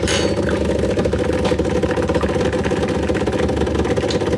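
Decent espresso machine's pump buzzing steadily while pulling an espresso shot, with one light click shortly after the start.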